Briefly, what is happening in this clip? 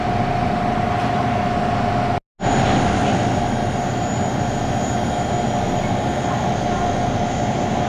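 Condensing unit of a refrigerated prep table running: the compressor and condenser fan make a steady mechanical hum with a few steady tones.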